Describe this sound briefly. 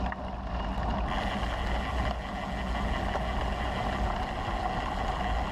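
Steady wind rumble on the microphone and tyre noise from riding along a gravel path.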